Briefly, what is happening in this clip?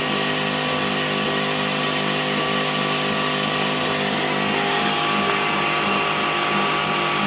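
Woxcker JL7 10W diode laser engraver running an engraving job: a steady, multi-toned machine whir from its motors and fan as the laser head travels over the plywood.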